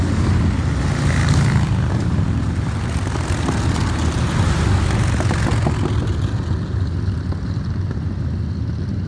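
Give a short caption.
A long line of motorcycles riding past one after another, their engines merging into a loud, steady drone.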